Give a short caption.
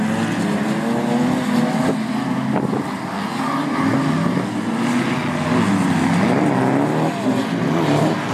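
Several drift cars' engines revving hard, their pitch rising and falling again and again as they slide through the corners.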